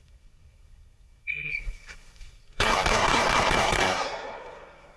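Shot timer (PACT Club Timer III) gives one short, high start beep, and about 1.3 seconds later a handgun fires six rapid shots, about a fifth of a second apart: a bill drill. The sound of the shots rings out and fades after the last one.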